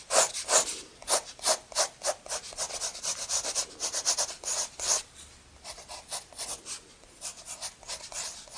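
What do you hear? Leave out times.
Stylus drawing on a tablet screen.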